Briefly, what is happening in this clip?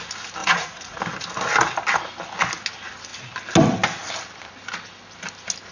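A black plastic bucket knocked, scraped and rolled over stony ground as a Landseer puppy pushes it about with its nose: a long run of irregular knocks and scrapes.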